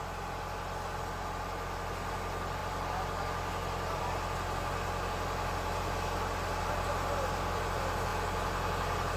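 Kubota DC-105X combine harvester's diesel engine idling steadily, its hum growing slightly louder over the stretch.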